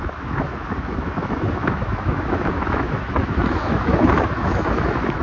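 Wind buffeting the microphone of a moving car, a dense, uneven rumble over the car's road noise.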